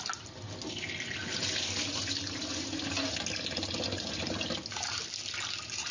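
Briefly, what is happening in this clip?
Water from a kitchen tap running into a pot in a stainless steel sink, splashing as the contents are swished and rinsed by hand.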